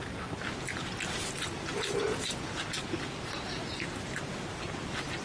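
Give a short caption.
Close-up eating sounds: mouth chewing and smacking on chicken biryani, with fingers squeezing and mixing rice on a banana leaf, in a run of short irregular clicks.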